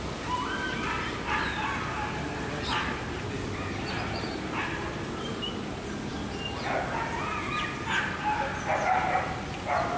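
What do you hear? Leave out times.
Flameback woodpecker giving loud, hoarse calls in repeated bursts.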